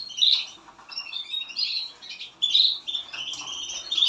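Caged finches calling in short, high chirps: a loud one about half a second in, a run of them through the middle, and another loud burst a little before three seconds.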